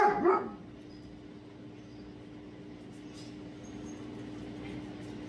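A Doberman barking three times in quick succession, then a steady low hum in the background.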